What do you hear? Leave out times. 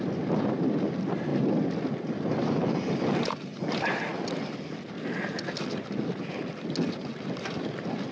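Wind buffeting the microphone over the rumble of mountain bike tyres rolling fast on a dirt and gravel trail, with scattered knocks and rattles as the bike hits bumps.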